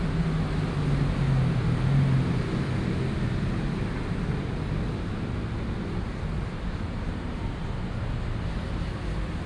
Sec., Heping E. Rd., Da’an Dist., Taipei City - Traffic Sound
Traffic Sound, Heavy traffic